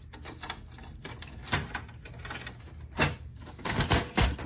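Scattered plastic clicks and knocks as the HP Color Laser MFP 178nw's stuck top cover is worked loose and lifted. The sharpest knocks come in a cluster about three to four and a half seconds in.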